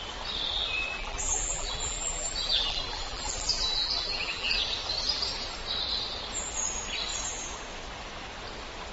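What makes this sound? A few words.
birds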